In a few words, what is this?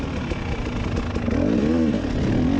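dirt bike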